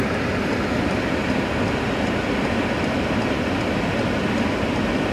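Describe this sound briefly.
Steady rushing noise heard from inside a car: muddy floodwater streaming across the road in heavy rain, under the hum of the car itself.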